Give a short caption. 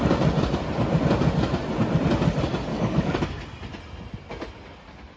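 A JR Shikoku 8000 series electric express train, five cars, passing close by, its wheels clattering rapidly on the rails.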